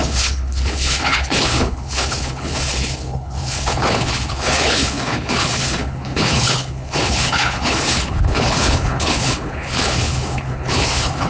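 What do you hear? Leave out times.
Short straw hand broom sweeping a concrete doorstep.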